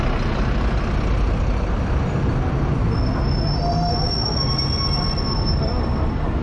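Steady rumble of busy city vehicle traffic. About halfway through, a high-pitched squeal, typical of braking wheels, rises over it and lasts some three seconds.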